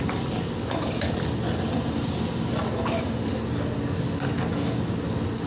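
A ladle stirring boiling dal in an aluminium kadhai: a steady low bubbling and stirring sound with a few light clicks of metal on the pan, the sharpest about four seconds in.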